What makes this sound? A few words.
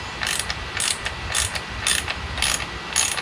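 ratchet wrench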